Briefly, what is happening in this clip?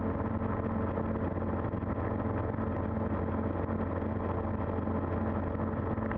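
Calidus gyroplane's engine throttled back to idle during a power-off descent for landing, heard from inside the enclosed cockpit as a steady hum.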